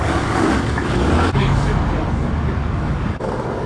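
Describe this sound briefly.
Outdoor street sound with indistinct voices over a low steady hum, broken by a few sharp clicks.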